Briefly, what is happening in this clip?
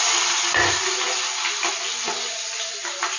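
Chopped onions sizzling in hot oil in a kadai: a loud hiss that starts the moment they go in and slowly dies down.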